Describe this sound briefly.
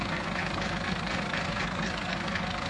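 Farm tractor engine idling steadily with an even, knocking pulse.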